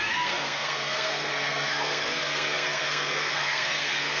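Heavy cargo truck engine running steadily, a constant low drone under loud, even road and traffic noise.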